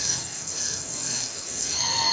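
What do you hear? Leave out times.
Electric hydraulic pump of a Kabolite scale RC excavator whining at a steady high pitch. The pitch and loudness shift again and again as the boom and bucket are worked.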